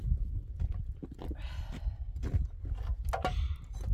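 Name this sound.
livestock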